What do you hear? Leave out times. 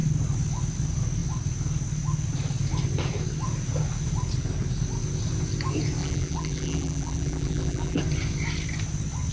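Swamp ambience.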